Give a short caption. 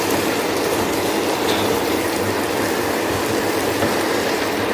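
Eggplant curry sizzling in a pan, a steady hiss, with a few light knocks of a wooden spatula stirring it in places.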